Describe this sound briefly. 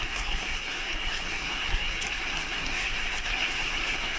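Two Siberian huskies running in harness on asphalt, their paws and claws clicking quickly on the pavement, over a steady low rumble of wind and the wheels of the rig they pull.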